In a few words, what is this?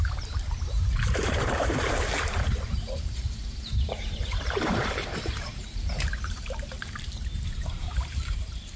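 fish splashing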